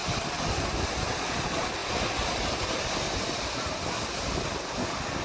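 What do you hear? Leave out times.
Ocean surf breaking and washing onto a sandy beach, a steady rush, with wind buffeting the microphone.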